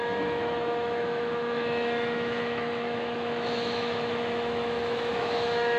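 Factory machinery running steadily: a loud, even hum with a held whine of several tones over a noisy background.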